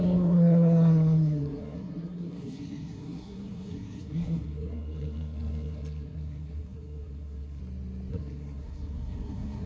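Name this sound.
car engine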